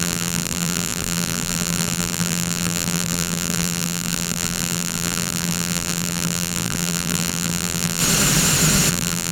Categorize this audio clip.
Soundscapes > Nature